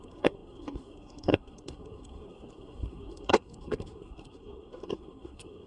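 Sharp metallic clicks and clinks of a small flat wrench, nut and steel blade as a grafting pruner's blade is unbolted to change it, with three louder clicks among several faint ones.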